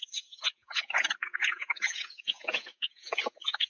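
A plastic bag crinkling and rustling in quick irregular bursts as it is rubbed over a horse's neck and back, to get the horse used to it.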